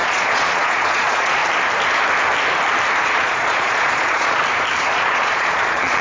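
A group of people applauding: steady hand clapping that dies away near the end.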